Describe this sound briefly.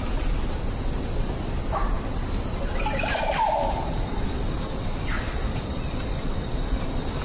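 Natural outdoor ambience: insects trilling steadily at a high pitch, with birds calling now and then.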